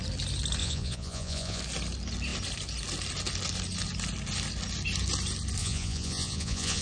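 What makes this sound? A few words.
bird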